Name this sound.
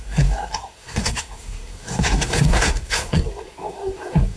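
dog paws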